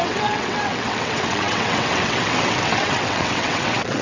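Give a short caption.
Heavy rain pouring down on a street: a dense, steady hiss of downpour hitting pavement and surfaces.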